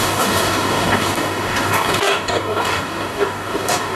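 Cardboard box flaps and packing being handled: low rustling of cardboard, with a sharp knock about two seconds in and a smaller one near the end.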